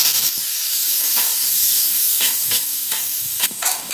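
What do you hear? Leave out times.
Chicken pieces sizzling on the flat top of a LoCo Smart Temp griddle, a steady frying hiss.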